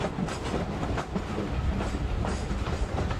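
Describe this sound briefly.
Railway carriages running along the track: a steady rumble of steel wheels on rail, with frequent irregular clicks and clatter from the wheels and rail joints.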